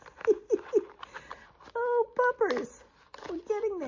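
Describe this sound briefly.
Clear plastic cone collar crinkling and clicking as it is handled and worked open to come off a puppy's neck.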